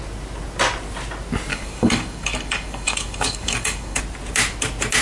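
Irregular clicks and taps of hands handling a cable and parts inside an open rackmount unit's metal chassis. The clicks come more often and get sharper in the second half, and the two loudest fall near the end.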